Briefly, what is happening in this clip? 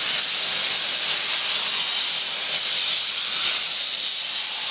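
Ww class steam locomotive hissing steam steadily, a high hiss that swells and eases.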